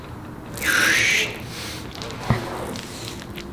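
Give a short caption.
Small hand tool spreading wet epoxy resin over carbon fibre cloth: quiet rubbing and light ticks of the tool on the cloth.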